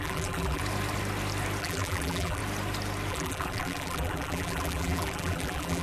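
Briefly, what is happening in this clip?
Water steadily pouring and trickling in an aquarium tank, with a steady low hum beneath.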